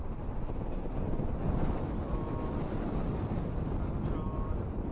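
Wind buffeting an action camera's microphone as an electric unicycle rides at speed: a loud, steady rush of noise with no clear pitch.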